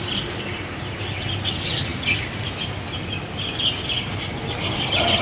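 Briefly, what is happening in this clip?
Beaten eggs frying in hot oil in a nonstick pan, a steady scatter of faint high crackles as they are stirred and scrambled with a silicone spatula.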